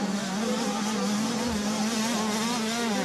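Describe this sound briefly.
Engines of 60cc youth two-stroke motocross bikes racing. Their high engine note holds steady while other pitches rise and fall as the throttles open and close.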